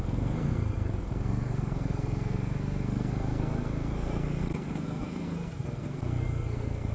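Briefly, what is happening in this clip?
Motorcycle engine running under way, its pitch rising and falling as the rider accelerates, with steady wind noise over it.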